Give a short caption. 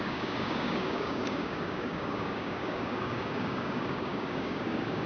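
A steady, even rush of wind across the microphone, mixed with road traffic on a wide city street.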